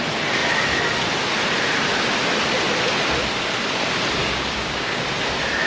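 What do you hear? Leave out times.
Steady, loud rush of a waterfall pouring, with a few faint brief high notes over it.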